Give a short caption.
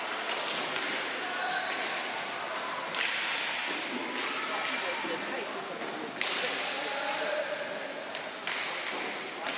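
Inline hockey play: repeated sharp knocks and thuds of sticks and puck striking each other, the floor and the rink boards, scattered through the whole stretch, with voices in the background.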